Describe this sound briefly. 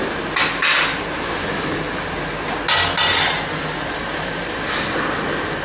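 Cookware clattering on a gas hob: a spoon and a whisk knocking and scraping against stainless steel saucepans while a tomato sauce is stirred and a béchamel whisked, in a handful of short clinks and knocks over a steady background hiss.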